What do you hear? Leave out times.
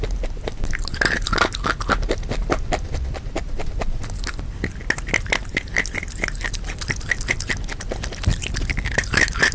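Close-miked biting and crunching of chalk sticks and dry clay pieces: a dense run of crisp cracks and crunches with a few louder bites.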